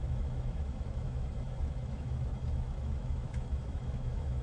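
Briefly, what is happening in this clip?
Steady low rumble inside the cockpit of a Boeing 727-100F freighter, its three Pratt & Whitney JT8D engines at idle as it taxis onto the runway, with a faint high whine over it.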